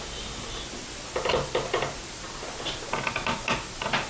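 Screwdriver turning a bolt through a rifle's side plate and into the wooden stock: faint clicks and scrapes in short clusters, starting about one and a half seconds in and coming more often near the end.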